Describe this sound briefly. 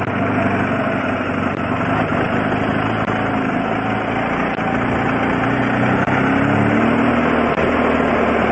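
Motorcycle engine running while riding along, its pitch rising and falling a little with speed, over a steady rush of road noise.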